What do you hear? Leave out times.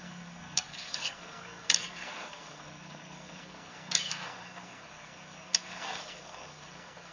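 Metal spatula scraping and clinking irregularly against a large aluminium wok while chop suey vegetables in cream sauce are stirred, with a low sizzle from the pan underneath.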